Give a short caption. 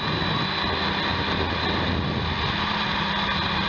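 Hexacopter's electric motors and propellers whining steadily in flight, heard from the camera mounted on the craft, the pitch wavering slightly as the throttle changes. Wind rumbles low on the microphone now and then.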